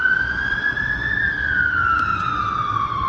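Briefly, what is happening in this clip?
Fire department heavy rescue truck passing close with its engine running.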